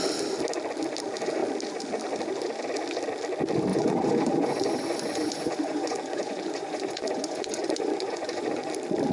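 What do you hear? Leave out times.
Scuba diver breathing through a regulator underwater.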